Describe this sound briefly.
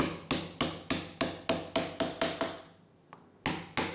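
Lemongrass stalks being pounded with a knife on a wooden cutting board to bruise them.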